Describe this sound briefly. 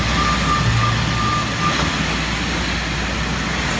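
Heritage steam-hauled passenger train pulling away: the steam locomotive working and the coaches rolling over the track in a steady noise.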